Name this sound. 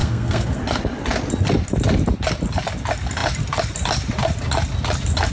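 horse hooves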